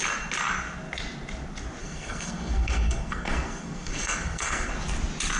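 A wooden stick scraping and knocking caked sawdust and grime off the sprocket area and housing of a Makita MEA3201M engine chainsaw, in a series of irregular scrapes and taps.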